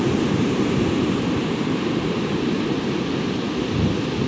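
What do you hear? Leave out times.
A car engine runs as the car drives along beach sand, its pitch shifting a couple of times.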